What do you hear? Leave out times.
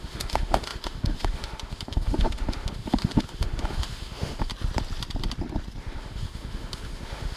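Kona Process 153 mountain bike riding fast down a leaf-covered dirt trail: tyres rolling over dry leaves and dirt with a steady rumble, and the frame and parts rattling and knocking over bumps, with some wind on the microphone.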